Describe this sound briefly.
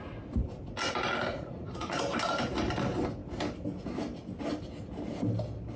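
Metal clattering and clicking as the hinged door of a vintage traffic signal's green section is swung shut and latched.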